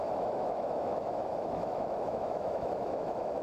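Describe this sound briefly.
Steady, muffled rushing of wind and propeller noise, picked up by the onboard camera of a Bixler 3 foam RC plane in flight.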